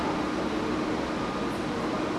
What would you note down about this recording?
atmosphere at modern db tram station frankfurt airport - train driving in, soundmap d: social ambiences/ listen to the people - in & outdoor nearfield recordings